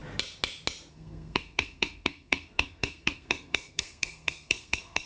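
Small metal tool tapping rapidly against a wooden plane tote, a few slower strikes at first and then about four sharp, lightly ringing taps a second: the new repair wood is being dented to give it the look of age.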